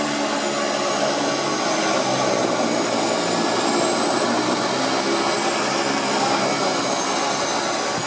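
Twin Otter floatplane's turboprop engines and propellers running steadily while it taxis on the water, heard from inside the cabin, with a faint high turbine whine that rises and falls slightly.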